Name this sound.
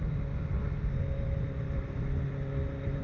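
motorcycle engine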